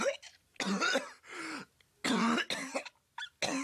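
A man coughing and gagging in about six short, loud fits with brief pauses between them, a reaction to an overpowering stench.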